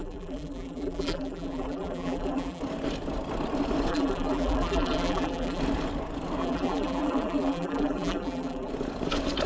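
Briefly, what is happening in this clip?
Mountain bike rolling along a dirt forest trail: a steady hum from the moving bike.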